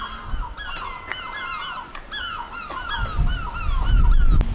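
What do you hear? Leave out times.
A flock of birds calling.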